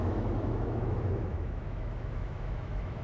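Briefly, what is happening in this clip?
Heavy diesel truck engine idling, a steady low rumble.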